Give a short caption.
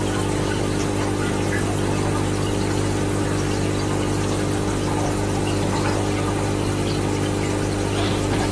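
Marine reef aquarium's water circulation running: a steady electric pump hum under constant trickling water.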